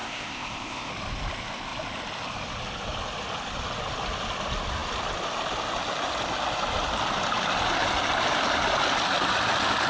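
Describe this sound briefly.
Small creek trickling and splashing down over rocks.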